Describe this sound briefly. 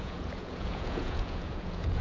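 Wind buffeting the microphone and waves washing, under the steady hum of a center-console boat's twin outboard engines running through choppy inlet water.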